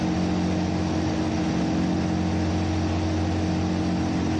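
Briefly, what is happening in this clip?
Zero-turn mower's engine throttled up.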